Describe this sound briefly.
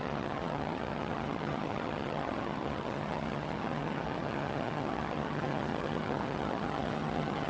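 Shallow mountain creek rushing over rocks and small cascades.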